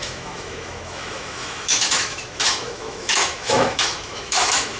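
Balls rolling and clacking through a large plastic marble run: from about two seconds in, a string of irregular sharp clicks and rattles as balls drop and hit the track, one with a deeper knock.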